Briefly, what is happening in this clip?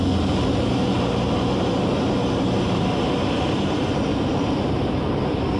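Velocity S-FG's 180 hp rear-mounted pusher engine and propeller running steadily, heard from inside the cockpit.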